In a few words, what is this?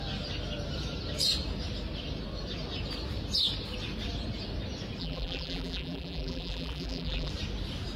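chirps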